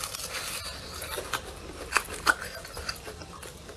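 Biting into and chewing a deep-fried brown-sugar glutinous rice cake close to the microphone, its crisp fried crust crunching in a run of many small sharp crackles.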